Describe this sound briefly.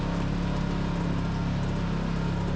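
Kawasaki KRX 1000 side-by-side's parallel-twin engine running at trail speed.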